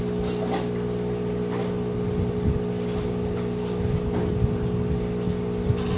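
Hot-air rework station running: a steady hum and airflow with a few light clicks and taps.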